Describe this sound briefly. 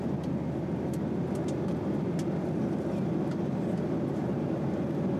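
Steady engine and airflow noise inside the cabin of a Boeing 737-700 with CFM56-7B engines, an even low rushing hum with no change in pitch or level.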